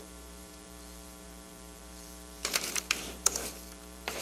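Steady low electrical hum, with a few faint short noises around the middle and again near the end.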